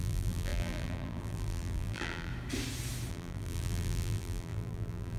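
Oil pastel scraping in several short strokes across brown paper taped to a wall, the sharpest stroke about one and a half seconds in, over a steady low hum.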